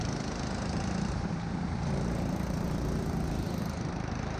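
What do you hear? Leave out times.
Go-kart engine running steadily, heard from a camera mounted on the kart, with rattle and rumble from the kart's vibration on the microphone.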